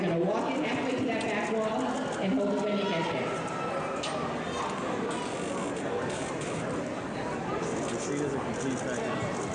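Indistinct, overlapping voices of people in a large hall, talking and calling out, with no clear words. A few sharp clicks come around the middle.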